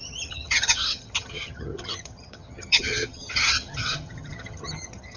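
Wild sulphur-crested cockatoos crunching peanuts in their shells, with a few short harsh squawks, clustered between about a half and four seconds in.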